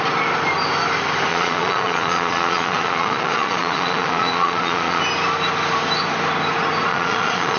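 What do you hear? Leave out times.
Demolition excavators, including a Hitachi ZX 470-3 high-reach, running steadily.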